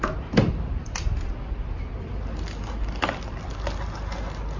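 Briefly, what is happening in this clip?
Metal tongs and a serving spoon clicking and scraping against a foil-lined metal baking tray as tender slow-cooked goat meat is pulled off the bone. There are a handful of sharp clicks, over a steady low hum.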